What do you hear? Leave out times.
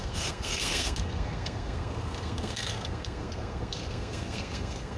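Aerosol spray-paint cans being handled and used: clicks, rattles and clinks of the cans and caps, with short hisses of spray.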